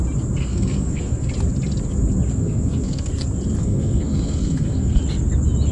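Wind buffeting the microphone in a steady low rumble, with small birds chirping faintly and a steady thin high-pitched whine over it.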